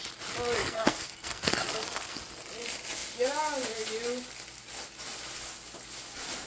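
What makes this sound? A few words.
plastic packaging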